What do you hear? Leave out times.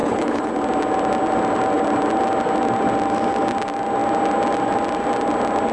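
Steady road noise of a moving car heard from inside the cabin: tyre and engine hum.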